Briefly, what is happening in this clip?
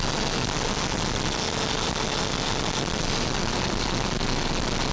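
Steady rushing of an RC jet's electric ducted fan and the airflow over it, heard through the onboard FPV camera's microphone on final approach and landing.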